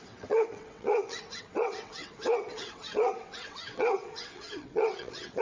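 A dog barking repeatedly in short, evenly spaced barks, about one and a half a second.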